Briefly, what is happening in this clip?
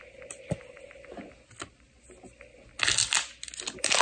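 A foil trading-card pack wrapper being torn open and crinkled.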